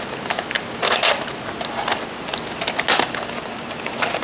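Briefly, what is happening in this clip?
Triamese twisty puzzle, three joined plastic cubes, being turned by hand: its layers click and clack in irregular bursts.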